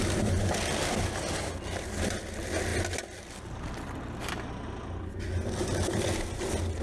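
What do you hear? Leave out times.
Rubbish being rummaged through by hand: plastic bags and wrappers rustling and crackling, with scattered knocks and scrapes.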